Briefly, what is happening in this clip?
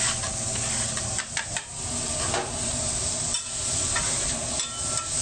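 Steel spatulas scraping and clacking on a flat-top griddle in quick, irregular strokes, with flank steak strips sizzling underneath. A steady low hum runs beneath.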